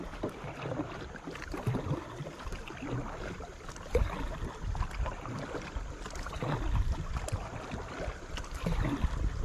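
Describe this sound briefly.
A small boat being paddled on a shallow creek: paddle strokes and water splashing and dripping, with scattered small knocks and uneven low wind rumble on the microphone.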